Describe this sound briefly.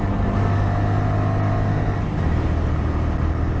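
Honda MSX125SF Grom's 125cc single-cylinder four-stroke engine pulling under load up a long hill, with wind rushing past.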